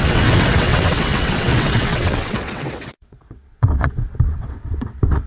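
Loud rushing wind noise buffeting the microphone of a moving motorbike, with a steady high whistle running through it. It cuts off suddenly about two and a half seconds in, followed by a few soft knocks.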